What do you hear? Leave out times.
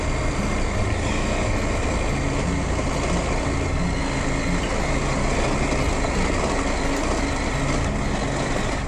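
KTM 890 Adventure's parallel-twin engine running steadily under way on a rocky dirt track, with wind and road noise over it.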